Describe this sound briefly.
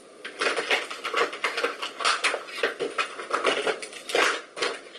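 Handling noise: irregular rustling and crinkling with light clicks, as of things being rummaged through and picked up.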